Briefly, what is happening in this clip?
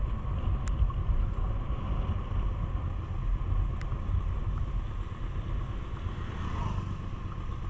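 Motorcycle engine running at steady, low revs on a slow downhill ride, under an even hiss of wind and wet road.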